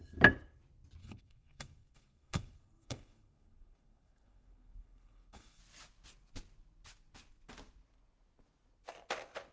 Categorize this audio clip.
Sound effects > Objects / House appliances